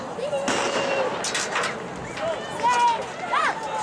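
A starter's pistol shot, a sharp bang, followed by spectators shouting and cheering.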